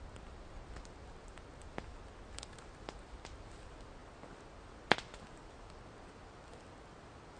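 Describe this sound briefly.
Wood campfire crackling: scattered sharp pops and snaps at irregular intervals over a faint steady hiss.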